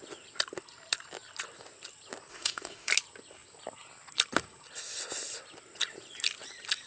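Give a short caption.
Close-miked eating sounds: a person chewing and smacking mouthfuls of rice with boiled crab eaten by hand, full of short wet clicks and smacks.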